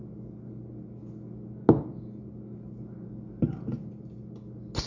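Aluminium Pepsi can handled on a table: a sharp knock about two seconds in, two lighter taps, then near the end a crisp crack as the pull tab opens, followed by a short fizzing hiss that fades.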